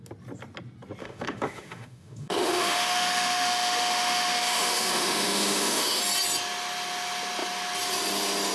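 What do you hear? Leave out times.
Table saw running with a steady hum, its blade cutting a wooden block in a regular run of short passes, each pass a louder surge of sawing.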